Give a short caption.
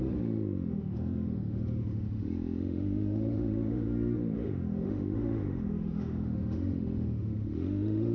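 Thumpstar 140cc pit bike's single-cylinder four-stroke engine ridden hard, revving up and dropping back again and again through the laps.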